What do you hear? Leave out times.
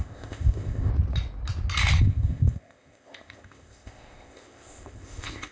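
Toy blocks clicking and clacking as they are picked up and set down on a foam play mat, in scattered sharp taps.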